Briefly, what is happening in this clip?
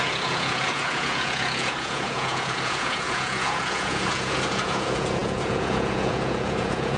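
Tractor-mounted Jansen BX-62RS wood chipper running steadily, with a constant machine hum.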